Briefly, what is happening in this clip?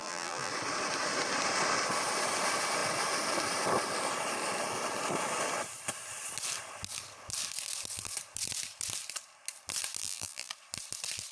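Fountain firework burning with a dense, rapid crackling.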